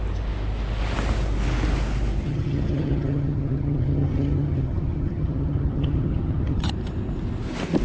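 Low, steady rumble of wind and loose clothing rubbing over a chest-mounted GoPro's microphone as its wearer walks, with a couple of sharp clicks near the end.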